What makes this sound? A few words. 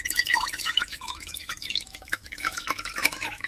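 pouring liquid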